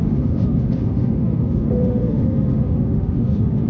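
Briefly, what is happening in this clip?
Jet airliner heard from inside the cabin during takeoff: engines at takeoff thrust making a loud, steady low rumble with a faint steady whine, as the plane lifts off the runway and climbs.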